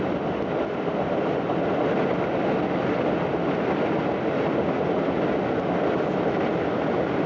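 Steady rumble of a moving vehicle heard from on board: an even, unbroken travel noise with no distinct knocks or changes.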